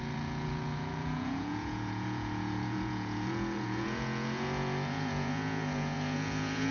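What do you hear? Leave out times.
A pulling tractor's engine working hard as it drags a weight-transfer sled.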